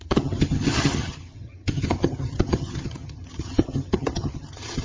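Aerial fireworks going off: a quick irregular run of about a dozen sharp bangs from shells launching and bursting, with crackling and hissing between them.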